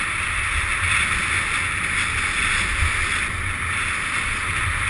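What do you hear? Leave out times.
Steady rush of wind over the microphone mixed with skis hissing and scraping on groomed snow during a downhill ski run.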